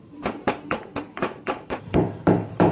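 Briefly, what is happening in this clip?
Stone pestle pounding black peppercorns in a stone mortar, crushing them coarsely.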